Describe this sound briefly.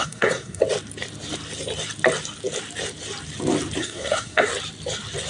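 A wooden spatula stirs and scrapes split yellow lentils frying in a little oil in a clay kadai, the grains rustling against the earthenware. A few sharper knocks sound where the spatula strikes the pot.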